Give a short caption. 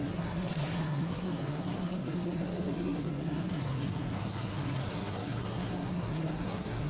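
A steady, loud, low machine drone with a steady pitch.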